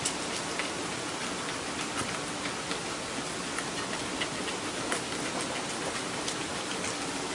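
Two guinea pigs chewing fresh cilantro, making quick, irregular soft crunches and clicks.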